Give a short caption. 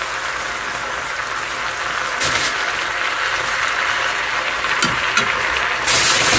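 Sundae stir-fry sizzling steadily in a frying pan, with a few clinks and knocks of a metal spoon and chopsticks against the pan.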